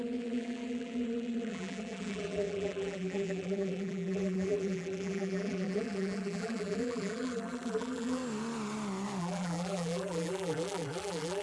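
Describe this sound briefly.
Diesel Dodge Ram pulling truck at full throttle dragging a weight sled: the engine holds a high steady note.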